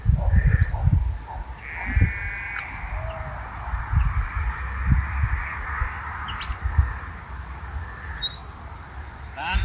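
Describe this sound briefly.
Shepherd's whistle commands to a working sheepdog.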